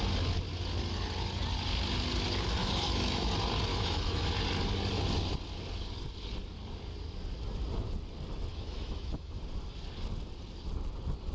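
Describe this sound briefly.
An engine running steadily, with a strong low hum, mixed with wind noise on the microphone.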